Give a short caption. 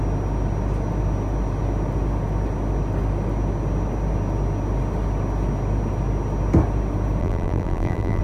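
Cleveland RTA Green Line light-rail car running between stations: a steady low rumble with a few sharp knocks.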